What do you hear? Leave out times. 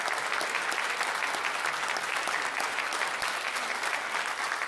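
Audience applauding.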